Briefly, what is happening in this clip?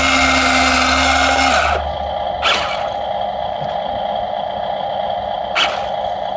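Small electric motors of a WLtoys 14600 RC dump truck whining, repeatedly rising and falling in pitch as it drives and tips its bed, over a steady hum.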